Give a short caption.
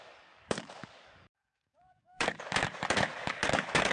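Rifle fire from several shooters: irregular single shots, some in quick succession, each with an echo trailing off.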